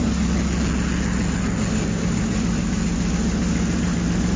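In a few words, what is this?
diesel locomotive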